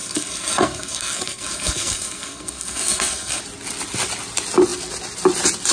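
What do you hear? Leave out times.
Plastic wrapping and bubble wrap crinkling and rustling as wrapped motorcycle parts are handled, with about five sharp clicks and knocks at irregular moments.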